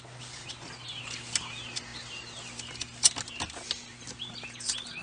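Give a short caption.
Scattered small metallic clicks and taps of nuts being started by hand on the studs of a shifter mounting plate.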